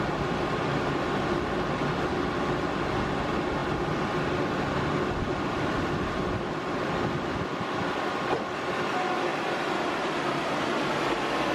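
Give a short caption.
Mo3200 streetcar running along street track.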